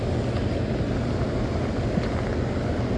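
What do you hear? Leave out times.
Steady low hum of a boat's motor under a constant wash of rain and wind noise.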